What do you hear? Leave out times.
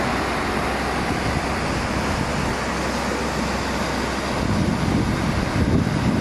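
A river in flood after heavy rain, its churning brown water rushing steadily.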